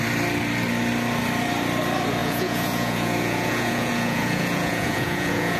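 Steady engine-like machinery drone, a continuous hum with several held low pitches over a noisy wash, not changing through the stretch.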